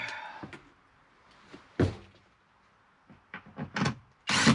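Cordless drill-driver whirring briefly and winding down at the start, then a sharp click and a few knocks as plastic bus bar covers are handled and fitted. The loudest sound is a short rasping clatter near the end.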